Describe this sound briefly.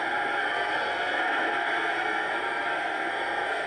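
Shortwave radio tuned to the WWV time station on 15 MHz, giving a steady hiss of static.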